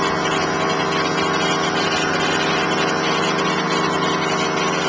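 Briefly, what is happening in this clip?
A machine running at a constant speed: a steady drone of several fixed tones that does not change.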